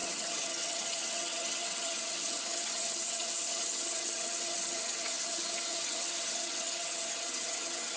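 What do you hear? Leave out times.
Bacon sizzling in hot fat in a frying pan, with a few light clicks early on.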